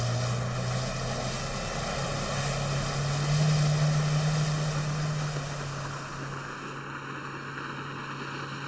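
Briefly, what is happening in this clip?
Outboard motor on a flats boat running at speed.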